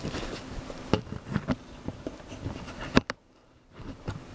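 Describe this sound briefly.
Handling noise from a hand-held camera being moved: scattered clicks and rustles over a steady hiss.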